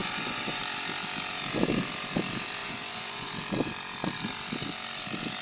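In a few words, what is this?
sprayer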